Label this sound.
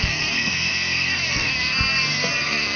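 fishing reel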